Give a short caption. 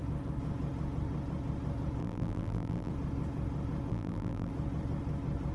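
Single-deck diesel bus engine running steadily, heard from inside the passenger saloon as an even low drone. A few faint ticks sound now and then.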